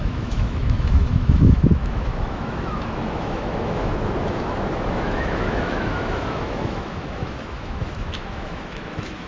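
Wind buffeting the action camera's microphone, with a strong low gust about one and a half seconds in, over a steady outdoor rush that swells and then fades around the middle.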